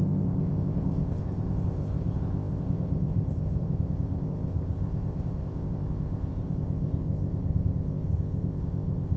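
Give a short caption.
Car driving along at a steady speed, heard from inside the cabin: a constant low hum of engine and tyre road noise.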